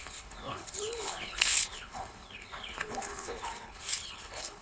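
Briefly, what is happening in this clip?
Domestic chickens: a steady stream of short, high, downward-sliding peeps typical of chicks, with a few lower clucks.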